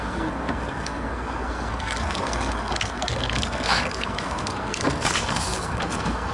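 A hooked crucian carp splashing at the water's surface, then water sloshing as it is scooped into a landing net. The splashes cluster in the middle, loudest about three and a half seconds in.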